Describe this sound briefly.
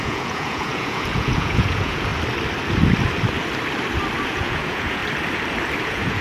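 Small stream running steadily, a continuous rush of flowing water, with a few low bumps here and there.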